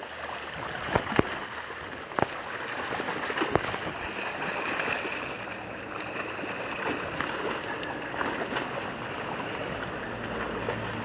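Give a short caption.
Water splashing and churning as large cachama thrash inside a seine net drawn tight in shallow pond water, with sharp slaps scattered through.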